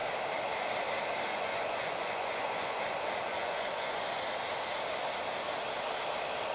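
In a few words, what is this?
hair dryer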